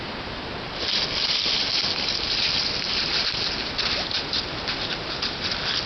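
Gray wolf's footsteps crunching and rustling through dry leaf litter on the forest floor, an irregular run of short crackles beginning about a second in, over a steady hiss.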